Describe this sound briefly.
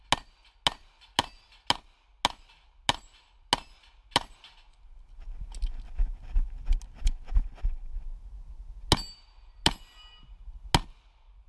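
Handgun shots at steel targets.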